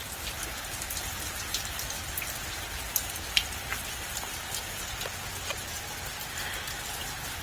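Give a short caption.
Steady rain, with many individual drops tapping close by.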